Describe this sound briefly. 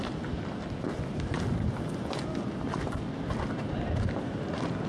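Footsteps on a dirt and gravel path.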